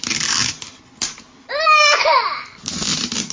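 Plastic shrink-wrap label being picked at and peeled off a plastic capsule ball, crinkling, with a click about a second in. About one and a half seconds in, a short high-pitched wordless vocal sound breaks in.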